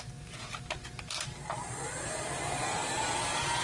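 Plastic clicks as a Metabo electric heat gun is handled and switched on, the loudest about a second in; its fan motor then spins up, a whir rising in pitch and growing louder.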